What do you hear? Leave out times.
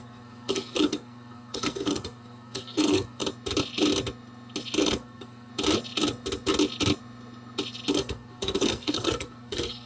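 Hard disk drive of a Dell Dimension 4700 desktop computer, heard from inside the case, busy with disk activity: irregular bursts of rapid seek clicking and chatter over a steady hum.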